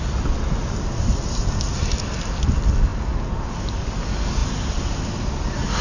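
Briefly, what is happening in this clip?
Wind buffeting the microphone, over the hiss of a garden-hose spray nozzle rinsing water onto a yacht's fibreglass superstructure.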